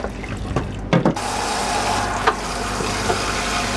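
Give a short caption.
Water splashing and sloshing in a plastic tub as gloved hands wash a bird specimen.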